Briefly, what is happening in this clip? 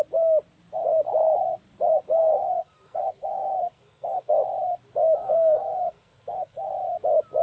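Spotted doves cooing in short repeated phrases, one after another.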